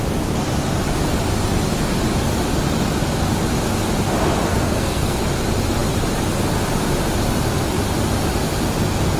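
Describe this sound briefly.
Steady, loud industrial roar of steel plant machinery at a billet continuous caster: an unbroken noise with a low hum underneath.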